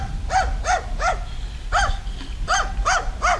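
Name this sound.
dog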